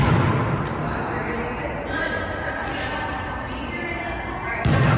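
Basketball striking a hard gym floor twice, about five seconds apart, each thud echoing in the large hall.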